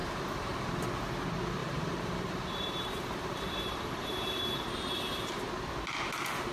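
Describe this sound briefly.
Steady background hum and hiss.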